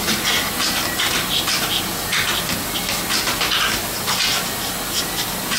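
Brush pen strokes on paper: faint, short hissing swishes coming irregularly, several a second.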